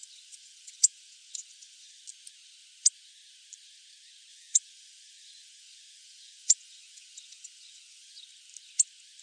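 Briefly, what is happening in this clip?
A hawfinch feeding on sunflower seeds, its heavy bill cracking the shells.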